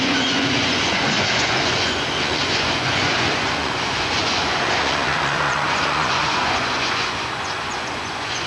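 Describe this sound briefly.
Intermodal freight train's piggyback flatcars with highway trailers rolling past: a steady rumble of steel wheels on rail with rhythmic clicking over the rail joints.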